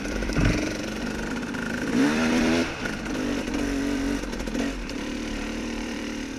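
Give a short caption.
Off-road dirt bike engine running and revving up and down in several bursts, with a few sharp knocks and clatter.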